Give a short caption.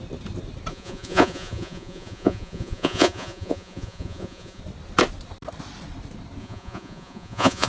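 Kitchen knife chopping through potatoes onto a plastic chopping board.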